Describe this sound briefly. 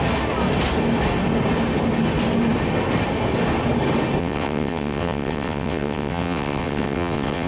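Passenger train coach wheels running on the rails through a brick-lined tunnel, heard from the open coach door.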